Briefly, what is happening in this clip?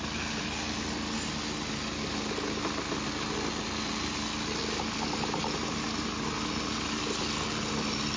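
Small engine-generator running steadily, with handheld electric ballast tampers vibrating as they pack stone under concrete railway sleepers.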